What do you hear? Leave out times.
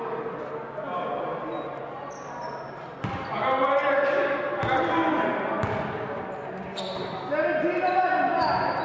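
Basketballs bouncing on a hardwood gym floor during play, mixed with players' voices calling out, in an echoing hall.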